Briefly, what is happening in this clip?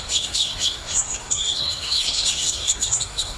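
Small songbirds chirping.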